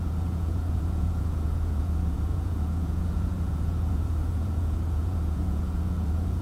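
Steady low hum of room tone, unchanging throughout, with no distinct events.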